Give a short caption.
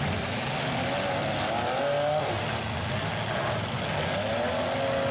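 Several compact demolition derby cars' engines running hard at once, revs rising and falling as they ram each other, in one loud, continuous din.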